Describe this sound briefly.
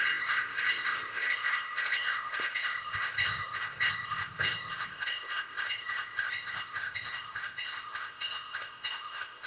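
N scale model steam locomotive running on the layout's track, its sound decoder playing steam locomotive sounds through a tiny onboard speaker: a steady, thin, high-pitched sound with a quick pulsing rhythm.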